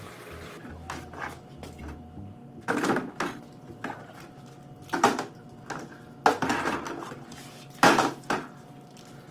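Stainless steel and plastic brewing equipment being handled, giving a series of irregular clanks and clinks, about one every second or so. Underneath is a faint steady hum from the small pump circulating the hot wort through the chiller.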